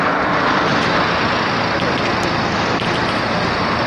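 Road traffic noise: a steady hiss that swells slightly at the start and eases off, with a couple of faint clicks.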